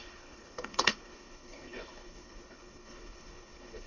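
Three sharp clicks in quick succession about a second in, followed by a faint voice, over a low steady hum.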